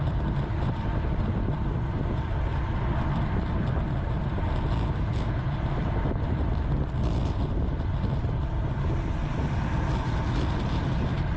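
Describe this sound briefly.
Steady wind rush over a GoPro's microphone on a bicycle moving at racing speed: an even, unbroken noise heaviest in the low end.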